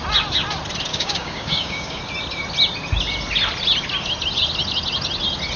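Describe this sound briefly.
Many birds calling over one another, with quick repeated call series, over a steady low rumble.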